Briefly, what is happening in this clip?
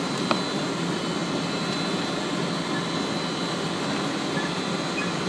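Cabin noise inside a Boeing 777-200 taxiing: the steady hum of its Rolls-Royce Trent engines at low power with a thin high whine, over a low rumble from the wheels rolling on the taxiway. A few faint clicks.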